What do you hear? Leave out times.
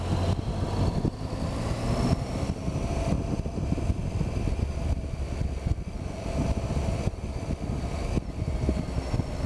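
Triumph Tiger 800's three-cylinder engine running as the motorcycle is ridden slowly through city traffic, heard from a camera on the bike with a steady low rumble.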